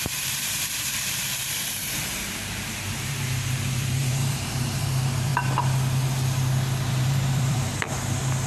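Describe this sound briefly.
Sliced bitter gourd and potato sizzling as they fry in a pan.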